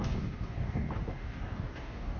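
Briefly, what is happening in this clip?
Wind buffeting the microphone of a rider on a moving bicycle: a steady low rumble with a few faint clicks scattered through it.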